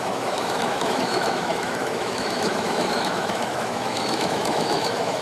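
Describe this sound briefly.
G-scale (1:29) garden-railway train, a steam locomotive and passenger cars, rolling past close by on outdoor track with wheels clattering over the rails.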